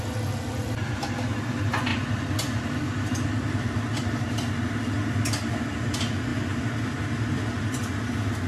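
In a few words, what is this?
frying pan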